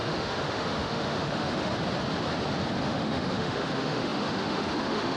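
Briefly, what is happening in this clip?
Waterfall and fast-flowing stream.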